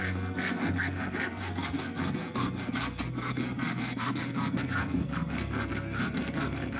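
Jeweller's piercing saw cutting through a coil of silver wire held on a wooden bench pin, parting off jump rings: quick, even back-and-forth strokes of the fine blade, about five a second.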